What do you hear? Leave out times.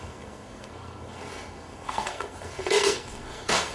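A few sharp clicks and knocks from objects being handled.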